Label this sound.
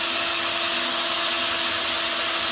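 cordless drill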